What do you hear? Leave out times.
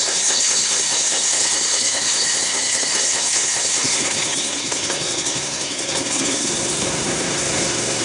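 Single-cylinder Kohler Courage 18 hp engine of a riding mower running steadily with no air filter fitted, freshly brought back after being seized.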